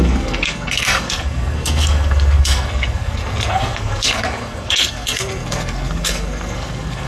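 Metal spatula stirring a pan of mussels in broth, clinking and scraping against the pan and the mussel shells in irregular clicks.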